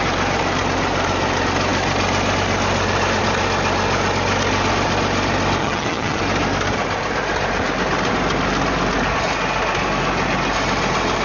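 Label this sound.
bulldozer engine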